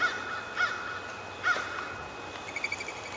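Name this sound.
bird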